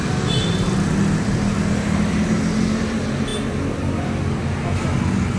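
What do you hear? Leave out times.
Steady low rumble of busy road traffic, the engines and tyres of vehicles passing close by.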